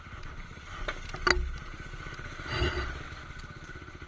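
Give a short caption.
Dual-sport motorcycle engine running at low revs while the bike crawls over a rocky trail. Frequent sharp knocks and clattering come from the tyres striking rocks and the bike jolting over them.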